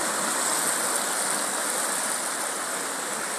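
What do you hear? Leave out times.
Muddy floodwater rushing and churning steadily down a creek swollen by heavy rain.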